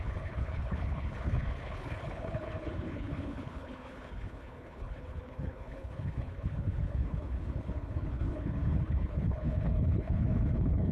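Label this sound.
wind noise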